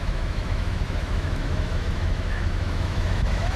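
Steady low rush of flash-flood water across a road, with a single knock about three and a half seconds in. Near the end a police patrol car's siren starts its wail, one tone rising steadily in pitch.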